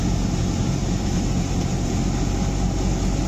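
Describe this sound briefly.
Cessna 172's piston engine and propeller running steadily on landing approach, heard from inside the cockpit.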